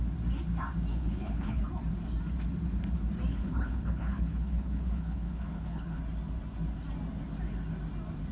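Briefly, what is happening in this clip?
Low, steady rumble of a metro train running on its track, heard from inside the car.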